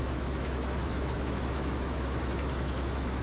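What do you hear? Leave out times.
Rice combine harvester running steadily while cutting ripe paddy: an even engine and machinery drone with a strong low hum.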